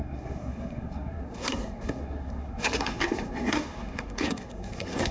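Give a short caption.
Metal tools and parts clinking and knocking at irregular intervals, with a few sharper knocks, over a steady low hum and drone.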